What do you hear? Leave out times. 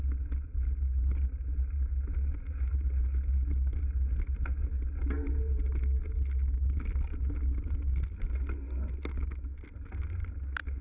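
Mountain bike riding over a leaf-covered dirt trail, heard through a GoPro microphone: a heavy, steady rumble of wind buffeting and frame vibration, with tyre crunch on leaves and occasional sharp knocks as the bike hits bumps.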